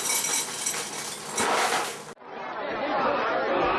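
Dry cereal rattling out of its cardboard box into a bowl, loudest a little before two seconds in. The sound then cuts abruptly to muffled voices from a television.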